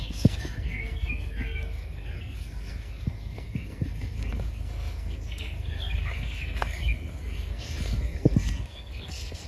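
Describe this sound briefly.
Small birds chirping and twittering over a steady low outdoor rumble, with a couple of short sharp knocks.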